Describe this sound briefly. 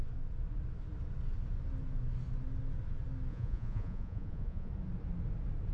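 Double-decker bus in motion, heard from inside on the upper deck: a steady low engine drone and road rumble, with a faint whine that rises and falls in pitch.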